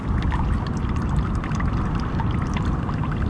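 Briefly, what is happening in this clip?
Water pouring in a thin steady stream from a bamboo spout into a stone water basin, splashing and trickling.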